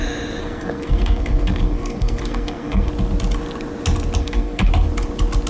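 Typing on a computer keyboard: irregular runs of keystroke clicks as a line of code is entered.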